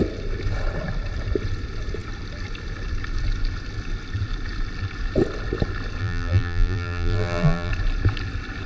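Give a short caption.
Underwater ambience heard through a submerged camera: a steady, muffled low rumble of moving water with scattered brief gurgles.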